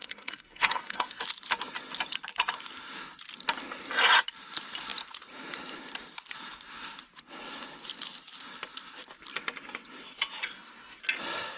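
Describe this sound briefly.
Hands working at a trail camera strapped to a tree: irregular clicks and clinks of keys, the cable lock and the camera's plastic case and latches, mixed with rustling of dry leaves and twigs.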